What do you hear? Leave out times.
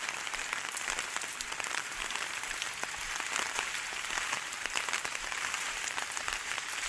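Heavy rain falling steadily, a dense, even hiss on the wet street and roofs.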